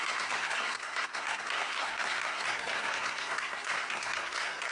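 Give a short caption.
Audience applauding at the close of a speech, many hands clapping steadily.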